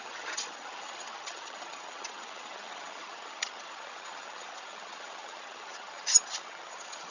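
Sausages sizzling steadily on a grill grate, with a few short clicks of a knife and tongs against the grate and the meat; the sharpest click comes about two-thirds of the way through.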